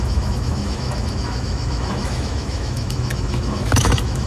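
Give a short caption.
Small clicks and rattles of a car's door wiring harness and plastic connectors being handled.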